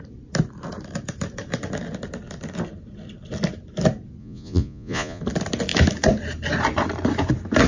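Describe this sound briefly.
A cardboard shipping box being unboxed by hand: packing tape torn off in a series of sharp rips and snaps, with cardboard flaps scraping open.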